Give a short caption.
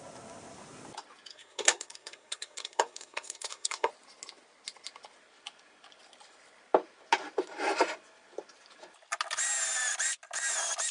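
Cordless drill boring dowel holes through the steel guide of a dowelling jig into a 2x6 board.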